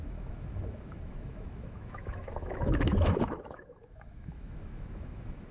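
Water heard through a GoPro's microphone during an underwater swim: a low, muffled rumble of moving water, with a loud rush of splashing about two and a half seconds in, typical of the camera breaking the surface.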